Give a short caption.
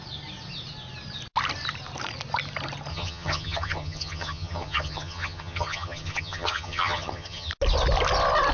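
Raw pork being washed by hand in a plastic basin of water.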